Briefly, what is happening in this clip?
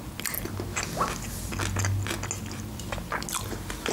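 Close-miked chewing of a crisp fried mouthful, with irregular crunches and wet mouth clicks.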